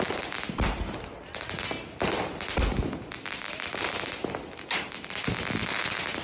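Fireworks going off: dense crackling and popping with several sharp bangs. The loudest bangs come about a half and two and a half seconds in.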